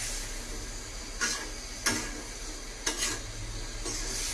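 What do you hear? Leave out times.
Chicken and potato curry sizzling in an aluminium pot, a steady hiss, while a metal spatula scrapes and knocks against the pot.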